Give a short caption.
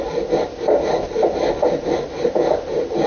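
Hand plane shaving along a wooden board in repeated strokes.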